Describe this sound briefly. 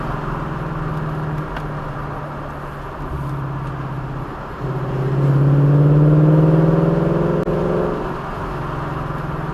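Vehicle engine driving a winding road. It pulls harder.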